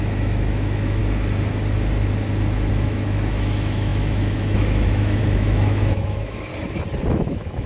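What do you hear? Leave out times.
Vintage diesel railcar set running as it moves slowly past.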